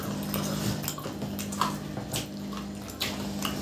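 People chewing fried potato samosas dipped in tamarind chutney, close to the microphone: scattered crunches and wet mouth clicks over a steady low hum.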